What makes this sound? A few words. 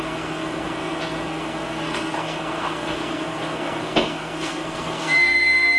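microwave oven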